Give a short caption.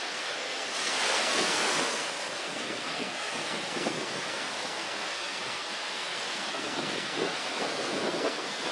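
Small surf breaking and washing up a sandy beach: a steady hiss of surf.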